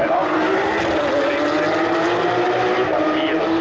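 Porsche 911 GT3 Cup race cars' flat-six engines running hard at high revs as the cars pull away from a tight corner; several engine tones overlap and hold fairly steady.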